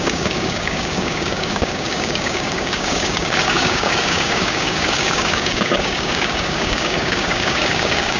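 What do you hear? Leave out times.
Chicken pieces deep-frying for karaage, the oil sizzling and crackling steadily, with onions and sausage frying in a wok beside them.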